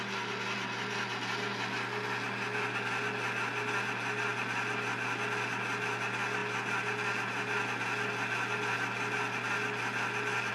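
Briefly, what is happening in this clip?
Atlas horizontal mill running with its power feed engaged, while the Taig-motor vertical milling head spins an end mill through a light pass of about 0.002 in on a piece of scrap.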